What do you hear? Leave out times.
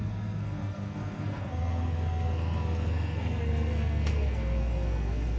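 Wheel loader's diesel engine running and revving under load as it lifts and dumps a bucket of leaves into a rear-loader garbage truck's hopper.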